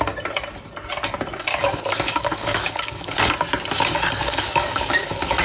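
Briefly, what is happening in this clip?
Hand-cranked metal meat grinder being turned, crushing frozen finger-shaped ice pops and forcing them out through the grinder plate: a steady grinding full of small crackles.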